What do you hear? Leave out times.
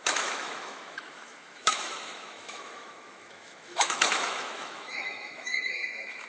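Badminton racket strikes on a shuttlecock during a training drill.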